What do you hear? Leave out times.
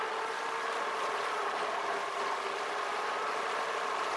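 Car engine and road noise heard from inside the cabin, sped up fourfold so that it comes out as a high, wavering, honking drone.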